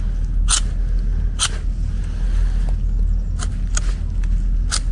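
Opinel No. 8 folding knife being handled: five sharp, irregularly spaced clicks over a steady low rumble.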